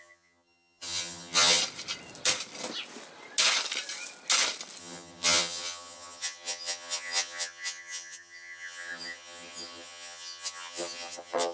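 Metal spade blade digging and scraping into stony, gravelly soil: sharp chinks and knocks of steel on stones, with several heavier strokes in the first half and quicker, lighter scrapes after.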